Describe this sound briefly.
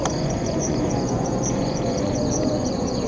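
Insects chirping in a fast, even pulsing rhythm over the low, steady rumble of a diesel locomotive arriving slowly.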